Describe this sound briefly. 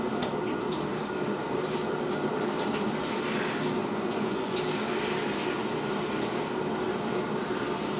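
Shower spray running steadily, water pouring onto a soaked fake-fur coat.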